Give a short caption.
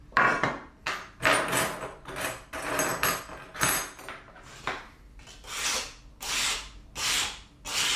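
Hand sanding of metal pocket knife parts with sandpaper.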